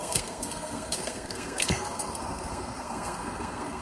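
A few small clicks and knocks from the RC buggy's parts being handled as its shock is checked, the sharpest just before two seconds in, over a steady background hum.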